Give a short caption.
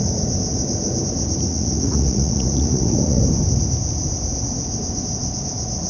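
Steady, shrill chorus of insects buzzing continuously in two high-pitched bands, over a low rumble.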